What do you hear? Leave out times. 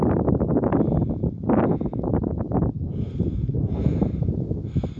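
Sheep bleating, over wind rumbling on the microphone.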